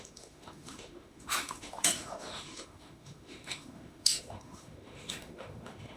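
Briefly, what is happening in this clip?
Close-up eating and serving sounds: a metal spoon clinking and scraping against a glass bowl of chicken curry and a plate, mixed with wet chewing and finger handling of rice and chicken. Scattered short clicks and clinks.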